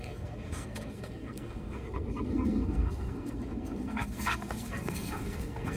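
A dog panting, with a few short clicks a little past the middle.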